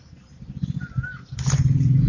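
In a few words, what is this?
bird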